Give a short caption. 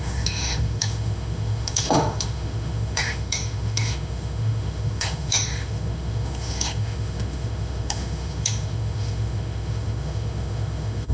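Kitchen prep sounds: a metal spoon clinking and tapping against a ceramic bowl in a run of sharp clicks.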